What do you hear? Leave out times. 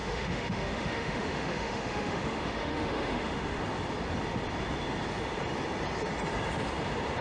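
Ride noise of an Indian Railways passenger train heard from on board: a steady rumble of wheels on rails with frequent clacks over the rail joints.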